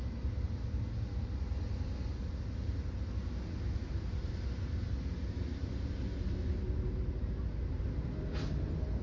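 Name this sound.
heavy machinery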